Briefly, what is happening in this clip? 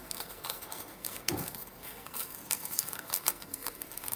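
Thin clear plastic film crinkling and crackling as it is handled and pressed around a small diecast toy car body, in irregular crackles with a few sharper clicks.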